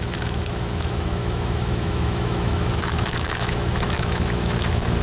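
Thin plastic bag crinkling and rustling as it is unwrapped in gloved hands, loudest about three to four seconds in, over a steady low machine hum.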